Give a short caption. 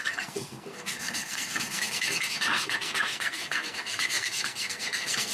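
Black felt-tip marker pen scribbling rapidly back and forth on flip-chart paper, shading an area in solid black.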